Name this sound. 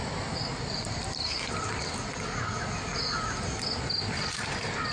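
insect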